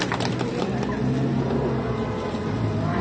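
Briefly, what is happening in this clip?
Audience applauding.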